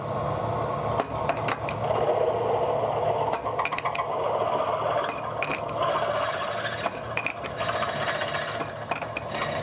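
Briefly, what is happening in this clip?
Milling machine spindle turning a thread-repair-kit drill as it cuts into a steel casting, fed slowly.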